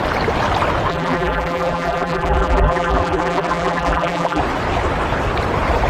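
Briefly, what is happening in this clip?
Shallow stream water flowing and splashing over rocks and pebbles, a steady rushing babble.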